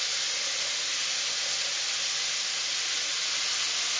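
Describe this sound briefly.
Bacon lardons and chopped vegetables frying in oil in a hot pan: a steady sizzle, with a few light knocks.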